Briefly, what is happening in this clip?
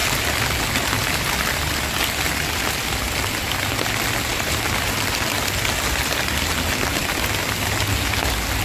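Heavy rain falling steadily.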